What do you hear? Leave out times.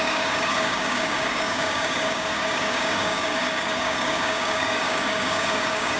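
Metal lathe taking a heavy boring cut inside a 4140 steel hollow-bar bush with a boring bar. The noise is loud and steady.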